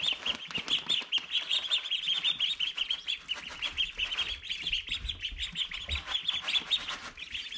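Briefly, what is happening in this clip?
A brood of ducklings peeping rapidly and continuously, excited at being offered mealworms, with many small clicks among the peeps.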